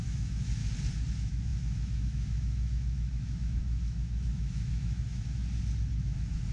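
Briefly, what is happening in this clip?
Ferry boat under way: its engine drones steadily and low, with a hiss of water and wind over it that swells briefly a few times.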